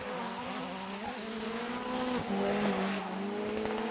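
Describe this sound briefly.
Hyundai Genesis Coupe drift cars' engines revving hard up and down while drifting, with tyres screeching.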